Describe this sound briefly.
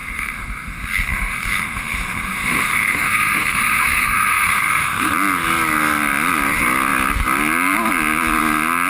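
Dirt bike engine revving up and down hard as it rides the track, heard from a helmet-mounted camera.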